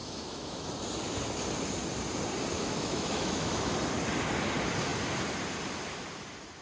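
Ocean surf: a wave breaks and washes up the beach. The rush builds over a few seconds and fades away near the end.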